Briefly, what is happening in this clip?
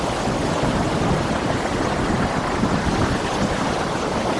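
Sea surf: waves breaking and washing over a rocky shore, a continuous rushing that swells and ebbs.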